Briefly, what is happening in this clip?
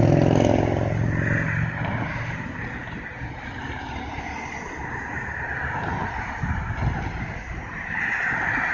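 Cars pass over a grade crossing.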